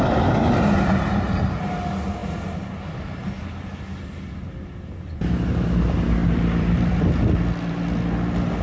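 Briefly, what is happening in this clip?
Large diesel buses passing along a highway, engine and tyre noise swelling as each comes close and fading as it moves away.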